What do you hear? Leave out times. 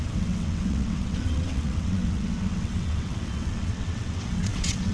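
Open-air ambience dominated by a low rumble.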